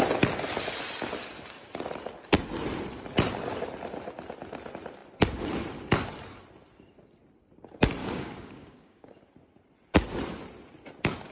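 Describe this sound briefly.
A 2-inch, 49-shot consumer firework cake firing.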